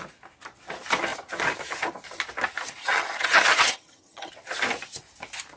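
Pages of a handmade paper journal being turned by hand, with paper rustling and crinkling in irregular bursts, including a stiff tracing paper page. The loudest rustle comes about two and a half to three and a half seconds in.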